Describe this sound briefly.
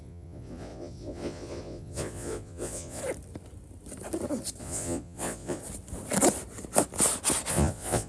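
Plastic wrap being torn and crinkled off a Blu-ray box set.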